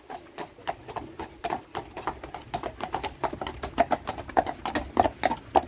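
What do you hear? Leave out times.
A team of horses pulling a horse-drawn hearse, their hooves clip-clopping on a tarmac road. The hoofbeats grow steadily louder as the horses draw near.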